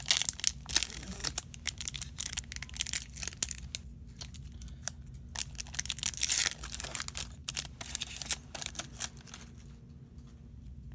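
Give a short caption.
Foil wrapper of a baseball card pack crinkling and tearing as it is ripped open by hand.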